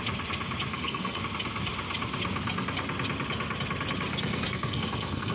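Field Marshal mini tractor's diesel engine running steadily, with a rapid, even clatter.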